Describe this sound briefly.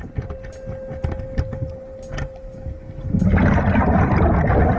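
Scuba diver breathing through a regulator underwater.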